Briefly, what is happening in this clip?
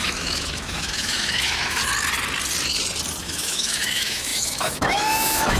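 Sound-art soundscape: a dense, shifting noise texture with wavering pitches.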